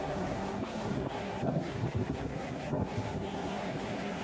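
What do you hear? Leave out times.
Boat motor on a chaldonka running steadily under way, heard from aboard, its pitch holding even.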